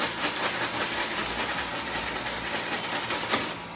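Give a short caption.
Hot oil sizzling and crackling as breaded cheese sticks fry in a pan.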